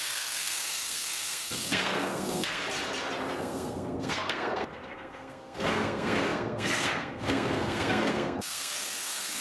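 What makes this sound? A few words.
cutting torch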